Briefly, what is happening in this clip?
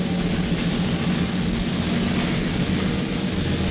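A train running by: a steady engine drone with a low hum and rumble, slowly growing louder.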